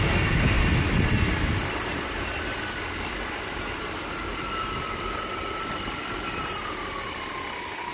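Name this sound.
bus engine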